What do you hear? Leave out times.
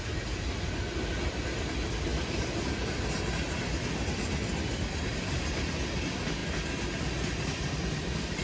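Freight train rolling by: a steady, even rumble of the cars on the rails.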